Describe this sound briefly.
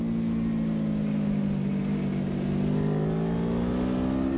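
Aprilia Tuono V4 motorcycle's V4 engine at racing speed.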